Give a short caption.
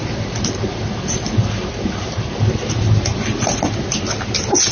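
Doberman puppies squirming in a plastic kiddie pool: scattered clicks and scuffs of paws and claws on the plastic and towels.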